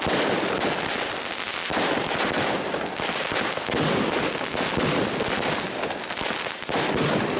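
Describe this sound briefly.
Chained board of consumer firework batteries going off.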